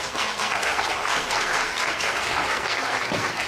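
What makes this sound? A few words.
applause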